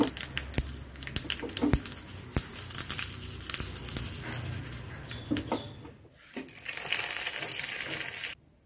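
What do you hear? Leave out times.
Mustard seeds spluttering in hot oil in a small iron tempering pan, a dense run of sharp pops and crackles as the tempering of dried red chillies, cumin and curry leaves fries.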